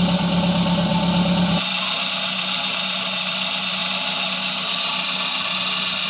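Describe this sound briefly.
Daihatsu Gran Max 1.3-litre four-cylinder engine idling steadily after its too-loose valve clearances have been readjusted, now running back to standard instead of rough.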